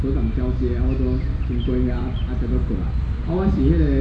Missionary, Bird sound, Traffic sound
18 April 2017, ~11:00